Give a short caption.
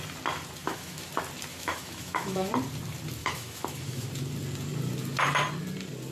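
Beaten egg frying in a nonstick pan with a light sizzle.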